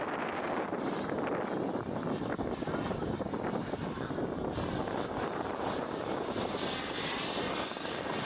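Turbine engine of a radio-controlled model jet running in flight: a steady rushing roar, with a higher whine joining in about seven seconds in.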